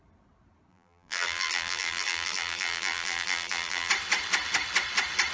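Electric starter of a Suzuki Grasstracker BigBoy's single-cylinder engine cranking it for about five seconds without firing, a starter whine with even compression pulses about four times a second, starting suddenly about a second in. The spark plug is out and a compression gauge is fitted in its hole for a compression test.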